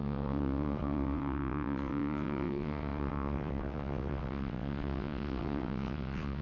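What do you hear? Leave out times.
Motocross dirt bike engine revving hard and easing off repeatedly, its pitch rising and falling as the throttle is worked around the track, picked up by the rider's GoPro.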